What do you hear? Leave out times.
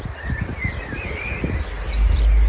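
Birds chirping, with a quick run of repeated high notes and a short high whistle, over irregular low buffeting.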